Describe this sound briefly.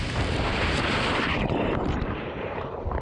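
Water and air rushing over the camera's microphone as a rider slides down an enclosed tube water slide, with low rumbles coming and going.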